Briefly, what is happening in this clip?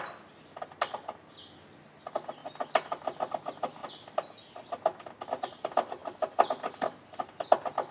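Fox squirrel gnawing on the top edge of a metal rain gutter, sharpening its teeth: a rapid rasping, sawing scrape of incisors on thin metal that reverberates through the gutter.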